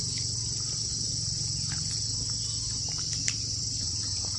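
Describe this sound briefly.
A steady, high-pitched chorus of insects over a low rumble, with scattered faint clicks.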